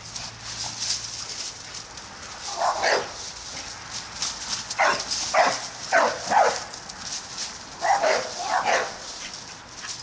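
Pit bull barking in short single barks, about eight in all, the loudest four in quick succession around the middle.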